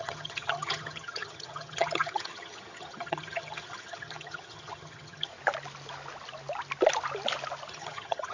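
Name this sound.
water, birds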